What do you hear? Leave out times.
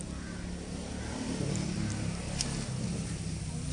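A steady low outdoor rumble.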